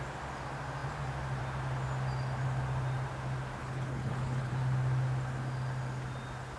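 Steady low mechanical hum over a background hiss, swelling slightly about four seconds in, with a few faint high chirps.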